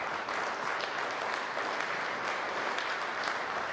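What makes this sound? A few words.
applause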